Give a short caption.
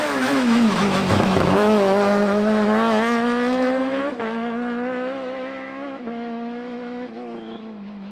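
Rally car engines revving hard and shifting through the gears as cars take the bends of a tarmac stage, the pitch climbing and dropping with each change.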